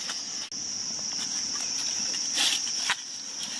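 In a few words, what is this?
dry leaves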